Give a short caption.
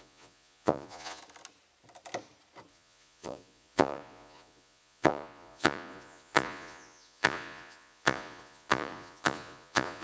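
Steel hand tools striking timber.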